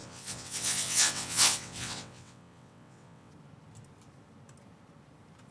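Trading-card pack wrappers crinkling and tearing open for about two seconds, then only faint scattered clicks.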